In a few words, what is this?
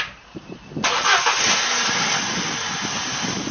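car engine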